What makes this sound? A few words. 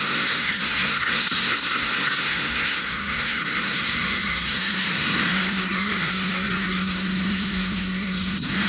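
steam locomotive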